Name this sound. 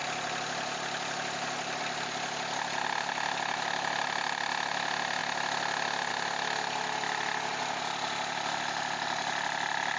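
tractor engine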